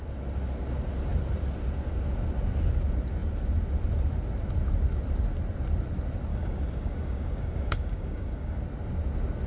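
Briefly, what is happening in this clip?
A car driving, heard from inside the cabin: a steady low road-and-engine rumble, with a few light clicks.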